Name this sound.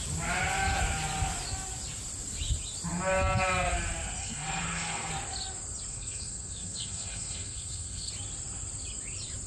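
sheep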